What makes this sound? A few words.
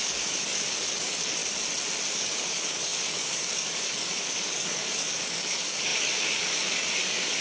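rain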